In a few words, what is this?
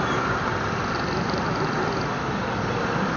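motorcycle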